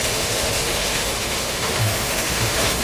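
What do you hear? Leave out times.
Food frying in a pan: a steady sizzle with a couple of small crackles.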